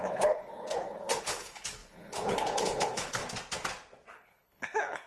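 A dog clawing and scratching rapidly at window glass, then giving short, high whining yelps near the end.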